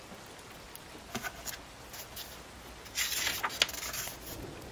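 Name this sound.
rain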